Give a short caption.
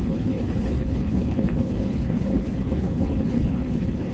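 Jet airliner cabin noise on final approach with flaps extended: a steady low rumble of engines and airflow with a constant hum.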